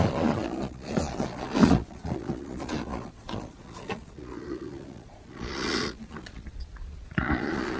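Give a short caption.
Hands moving and brushing fabric baseball caps on a shelf: soft, scattered rustles and scrapes.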